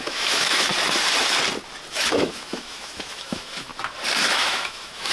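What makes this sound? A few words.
potatoes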